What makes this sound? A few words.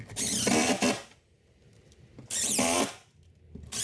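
cordless drill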